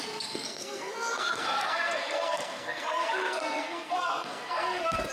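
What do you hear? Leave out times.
Basketball bouncing on a gym floor during play, among the voices of players and coaches calling out, in a large sports hall.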